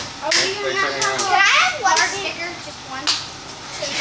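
Children's voices talking and calling out. Two sharp hand slaps from high fives cut through, one about half a second in and one near the end.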